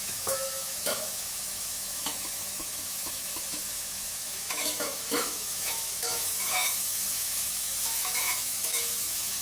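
Sliced onions frying in oil and masala in a stainless steel pot, with a steady sizzle. A metal spatula scrapes and clicks against the pot as they are stirred, a few strokes at first and busier stirring from about halfway.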